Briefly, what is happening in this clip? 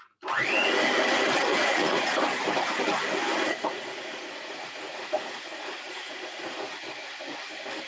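A knock and a few small clicks.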